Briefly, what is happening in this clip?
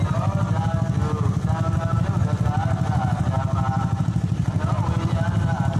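Motorcycle engine running steadily close by, a continuous low drone.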